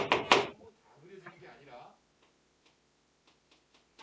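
Chalk on a blackboard as a curve is drawn: a few short scratchy strokes, then faint light taps and clicks.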